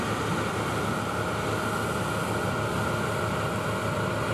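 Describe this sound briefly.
Palesse GS812 combine harvester running steadily while cutting and threshing wheat: a continuous engine-and-machinery noise with a faint steady whine over it.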